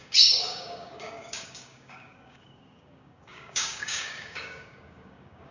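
A caged parakeet screeching: a loud call about half a second in and another near four seconds in, with a weaker call between them.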